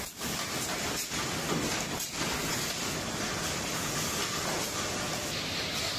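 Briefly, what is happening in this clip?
Poultry packing-line machinery running, a steady loud clattering din of conveyors and packing machines with scattered knocks.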